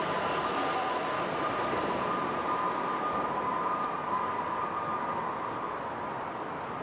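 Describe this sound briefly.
Steady rushing background noise of a covered tennis hall.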